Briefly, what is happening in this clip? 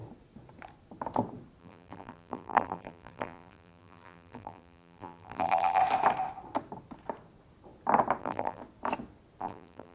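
Backgammon checkers clicked and slid into place on the board, a string of light clicks and knocks.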